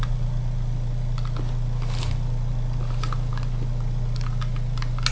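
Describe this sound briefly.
Scattered light clicks and taps of clear plastic Stoggles safety glasses being handled and folded along with a cloth pouch, over a steady low hum.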